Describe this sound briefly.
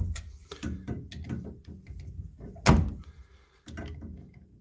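Large tongue-and-groove pliers clicking and knocking against the brass Moen Moentrol valve as they grip and twist out the 1423 balancing spool: a string of irregular metal knocks with muffled handling noise between.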